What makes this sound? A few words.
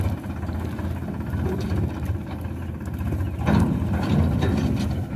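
tractor engine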